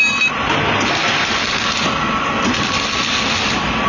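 Two sharp metal clinks, the first ringing briefly, then the steady crackling hiss of arc welding on the conveyor pulley as the lagging's retainer bars are welded on.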